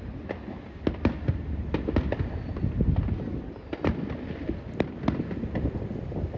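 Aerial fireworks shells bursting: a dozen or so sharp bangs at uneven intervals over a continuous low rumble.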